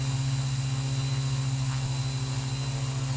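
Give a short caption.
Q800 multirotor drone's electric motors and propellers humming steadily, heard from its own onboard camera.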